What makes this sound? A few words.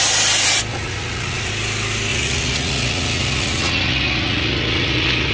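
air hose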